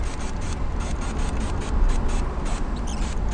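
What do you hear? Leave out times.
Workshop audio fast-forwarded about twenty times: hand-tool work at the bench becomes a rapid, irregular run of short clicks and high squeaky chirps.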